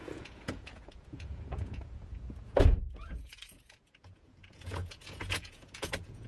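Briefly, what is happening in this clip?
A bunch of car keys jangling and clicking in the hand inside a car.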